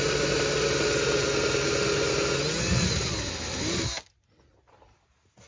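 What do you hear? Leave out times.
Handheld power drill driving a number 31 carbide bit into a nitrided gas block and barrel through a drilling jig's bushing.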